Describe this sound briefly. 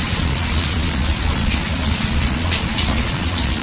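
Steady rain falling, an even hiss with scattered louder drop taps and a low rumble underneath.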